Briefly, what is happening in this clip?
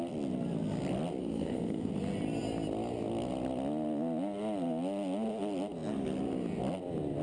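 250 cc four-stroke motocross bike engine heard close up from the bike itself, revving hard. The engine note climbs and drops again and again as the rider accelerates, shifts and backs off around the dirt track.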